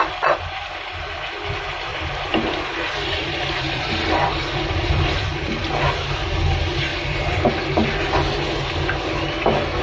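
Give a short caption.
Soaked mung dal stir-frying in a wok with potatoes and a fish head: a steady sizzle while a wooden spatula scrapes and knocks against the pan. Sharp knocks come at irregular intervals.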